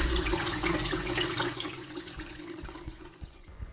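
Water running from a bathroom tap into the sink, dying away gradually over the first two seconds or so.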